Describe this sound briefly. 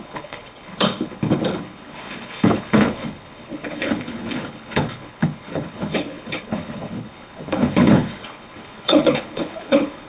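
Scattered clunks, knocks and rustles of hands working in a car's engine bay.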